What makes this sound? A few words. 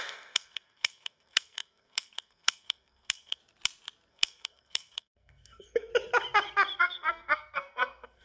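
cap gun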